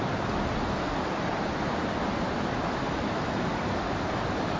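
Steady rushing of a fast-flowing river current, an even noise with no breaks.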